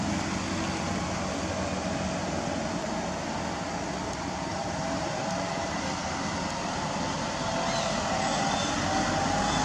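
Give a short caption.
Steady road-traffic noise.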